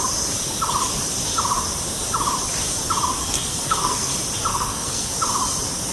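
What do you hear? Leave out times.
Forest insect chorus, a steady high-pitched buzz and trill.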